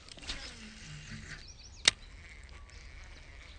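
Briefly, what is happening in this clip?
Birds chirping over quiet outdoor ambience, cut by four sharp clicks from handling a baitcasting reel and rod.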